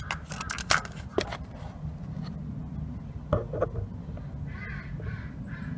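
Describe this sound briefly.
Clicks, taps and clatters of a plastic cassette tape and its clear plastic case being handled.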